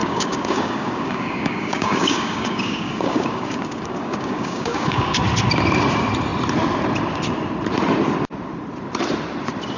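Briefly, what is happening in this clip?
Tennis ball bouncing on an indoor hard court, with footsteps and scattered sharp knocks over the steady background of a large hall.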